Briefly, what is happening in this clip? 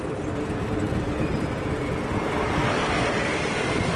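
Steady street traffic and road noise heard from a moving bicycle.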